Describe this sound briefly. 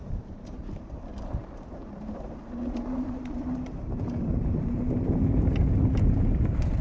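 Riding a Citycoco-type electric scooter.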